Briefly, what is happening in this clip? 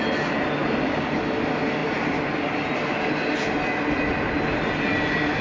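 Enclosed autorack freight cars rolling past at steady speed: a continuous rumble and rattle of steel wheels on rail, swelling and easing a little as cars go by, with faint high wheel squeal now and then.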